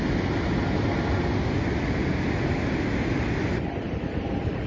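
Steady loud roar of the water at Niagara Falls, strongest in the low range; its higher hiss drops away about three and a half seconds in.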